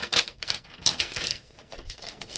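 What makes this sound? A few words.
plastic wrapper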